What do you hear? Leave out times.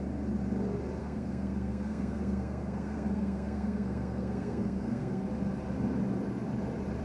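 Rescue helicopter running steadily: an even, loud drone from its turbines and rotor, with a steady low hum that neither rises nor fades.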